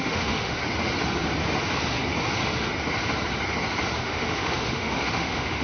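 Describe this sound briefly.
JR West 681/683-series limited express electric train passing at speed below.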